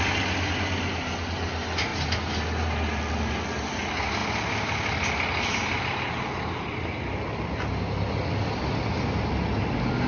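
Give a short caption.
Scania K360 coach's diesel engine running steadily.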